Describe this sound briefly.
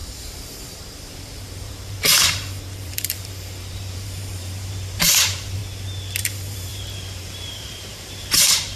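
Six shots from an Umarex Colt Peacemaker CO2 pellet revolver.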